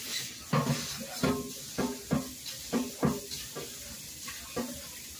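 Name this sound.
kitchen faucet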